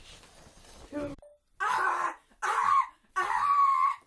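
A boy lets out three loud, wordless cries, each about half a second long and the last a little longer, about two, three and three and a half seconds in. Before them comes a rustle in the first second or so.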